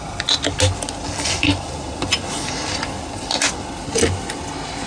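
About five light, sharp clicks and taps of small plastic items being handled and set down on a cutting mat.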